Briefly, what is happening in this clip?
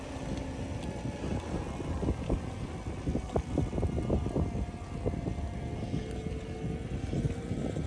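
Wind buffeting a camera microphone on a moving bicycle, with a steady hum from the bike that drifts slightly in pitch.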